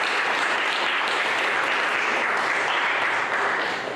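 A small group applauding steadily, the clapping dying away near the end.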